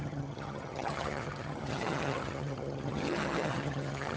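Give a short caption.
Sea-Doo personal watercraft engine running at low speed with a steady low hum.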